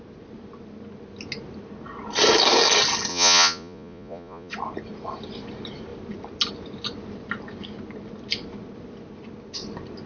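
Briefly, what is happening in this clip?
A person eating seafood boil close to the microphone.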